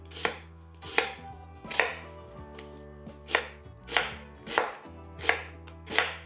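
Chef's knife dicing a yellow onion on a bamboo cutting board: about ten steady, evenly spaced strokes, each blade cutting through the onion and knocking on the board, roughly one every three-quarters of a second.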